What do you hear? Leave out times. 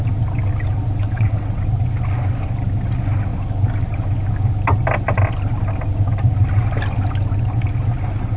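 Boat motor running at a steady speed, a constant low hum, with a few brief knocks and clatters from gear being handled on the deck.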